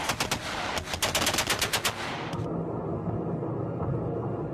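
Firearms shooting in rapid bursts of gunfire for about three seconds, then stopping. A low steady rumble is left behind.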